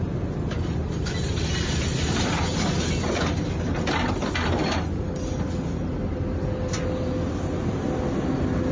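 Excavator engine running with a hydraulic scrap magnet, and scrap metal clanking and rattling in a run of sharp hits from about two seconds in to halfway, as scrap drops from the magnet into a steel skip bin. A steady whine comes in about halfway through.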